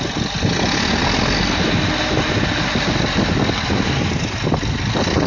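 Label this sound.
backhoe loader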